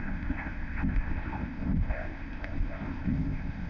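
Wind buffeting the microphone of a camera mounted on a rowed surf boat, over the wash of water and surf around the hull. A heavy, uneven low rumble, with a few faint clicks.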